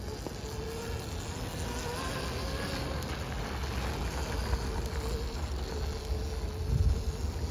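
Electric motor of a 1992 Kawasaki KX80 dirt bike converted to electric drive, giving a faint buzzing whine that wavers in pitch as the bike rides by. Wind rumbles on the microphone, with a stronger gust near the end.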